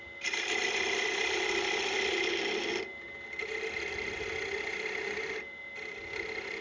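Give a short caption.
Wood lathe turning.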